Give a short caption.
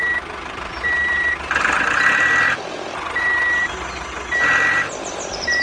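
Tractor engine running steadily.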